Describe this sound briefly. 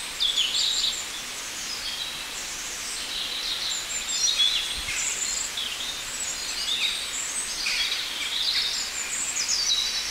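Small birds chirping and twittering faintly in short high bursts that come and go.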